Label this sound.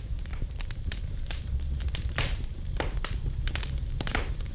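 crackle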